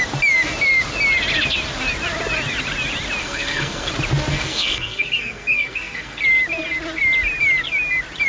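Wild birds calling: one bird repeats a short falling chirp about two or three times a second, with other bird calls mixed in. A background hiss drops away suddenly a little over halfway through.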